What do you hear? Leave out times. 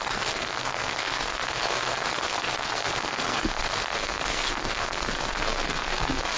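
Rain falling steadily, a dense pattering of small drops with a few louder single drop hits.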